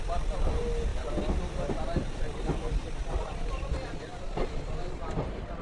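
Passenger train running, heard from an open coach doorway: a heavy low rumble with wind buffeting the microphone in uneven gusts.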